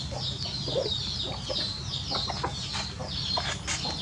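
Chickens peeping and clucking: a continuous stream of short, high, downward-sliding peeps, several a second, with a few lower clucks and soft clicks among them.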